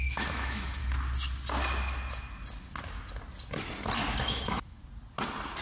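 Tennis rally on an indoor hard court: a serve and then several sharp racket-on-ball hits and ball bounces, with short high squeaks of sneakers on the court surface. The loudest hit comes near the end.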